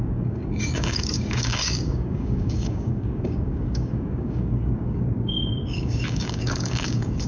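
Whole black peppercorns poured from a metal measuring spoon, rattling down onto the raw vegetables and gizzards in a cooking pot about half a second in. A second spoonful of small whole spice seeds rattles in, more softly, around five and a half to seven seconds in.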